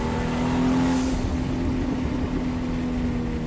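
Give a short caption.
Toyota Supra MKIV's straight-six engine pulling hard around a race track, heard from inside the cabin over tyre and wind noise.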